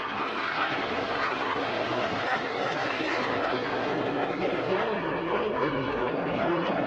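Several BAE Hawk T1 jets flying past in formation, their Adour turbofan engines making a loud, steady jet noise whose pitch drifts slowly lower and back up.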